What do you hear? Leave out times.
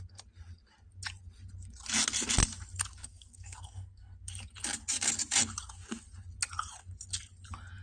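Frost being scraped off the inside of a freezer.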